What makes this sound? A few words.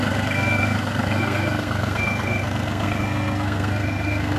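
road roller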